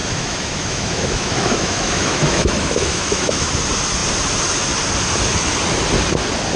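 Sea surf washing against a rocky shore, with wind noise on the microphone. A few short knocks stand out above it, the loudest nearly two and a half seconds in and again near the end.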